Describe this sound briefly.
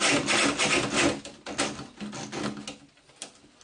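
Cordless drill with a flat wood bit boring into the edge of a solid wooden door to hollow out a mortice lock pocket.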